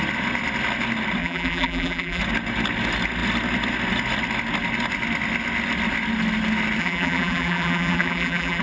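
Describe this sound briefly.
Off-road vehicle engine running under load while driving over sand dunes.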